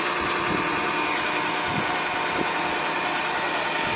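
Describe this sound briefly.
Ford 6.0L V8 turbo diesel engine idling steadily.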